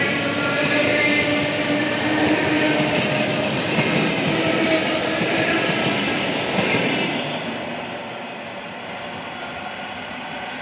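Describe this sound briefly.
ET2M electric multiple unit train departing: a short horn toot.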